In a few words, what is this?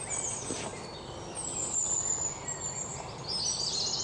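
bird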